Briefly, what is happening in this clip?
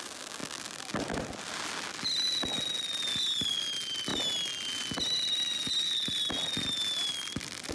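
Fireworks display with a dense, continuous run of cracks and bangs as shells and crackling stars burst.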